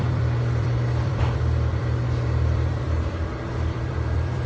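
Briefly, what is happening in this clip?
A steady low hum, like a machine or appliance running, with faint rustling over it.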